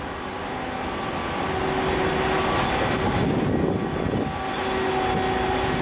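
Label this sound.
boat engine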